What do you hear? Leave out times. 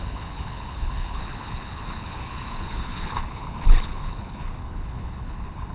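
Steady rush of choppy surf swirling around a wading angler, with wind on the microphone.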